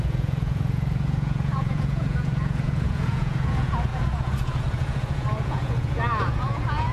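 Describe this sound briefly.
Motor scooter engine running steadily as it tows a passenger cab along a street, a continuous low rumble heard from the cab, with voices talking over it.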